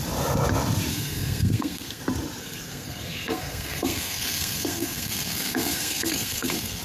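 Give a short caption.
Chopped onions with garlic, ginger and green chilli frying gently in mustard oil in a metal kadhai, a faint steady sizzle. A wooden spatula stirring the onions and scraping the pan makes scattered light knocks.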